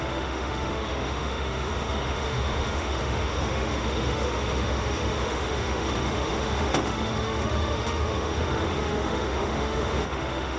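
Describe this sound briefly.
A heavy truck engine running steadily, a constant low rumble that does not rise or fall.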